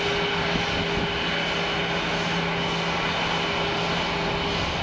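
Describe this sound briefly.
Twin jet engines of an Airbus A320-family airliner running at low taxi power as it moves along the runway.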